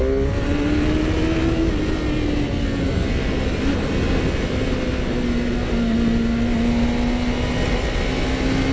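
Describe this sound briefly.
Suzuki GSX-R600 inline-four engine under way.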